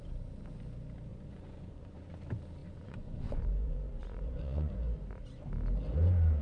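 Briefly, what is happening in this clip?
Citroën Xsara's 1.6 16-valve four-cylinder petrol engine running just after starting.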